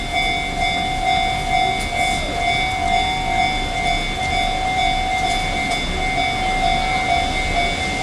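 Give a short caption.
Japanese level-crossing warning bell ringing in a steady repeated pulse.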